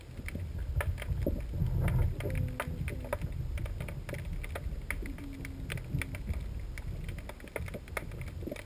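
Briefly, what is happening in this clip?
Water sloshing and knocking around a small boat, with scattered clicks and bumps of handling and a few short low hums.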